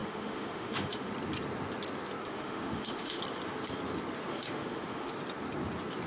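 Small irregular clicks and taps of a die-cast toy fire truck being handled and turned in the fingers, over steady low background noise.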